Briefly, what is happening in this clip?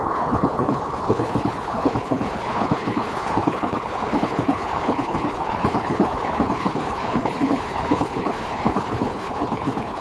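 WDP-4D diesel locomotive (EMD design) approaching at high speed.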